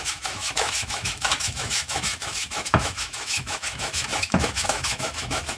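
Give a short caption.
Sticky lint roller rolled back and forth over cotton pillowcases and a fabric lampshade, the adhesive sheet crackling as it grips and peels off the cloth.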